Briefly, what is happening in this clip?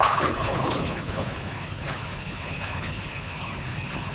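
Bowling alley sounds: a steady low rolling noise of bowling balls on the lanes.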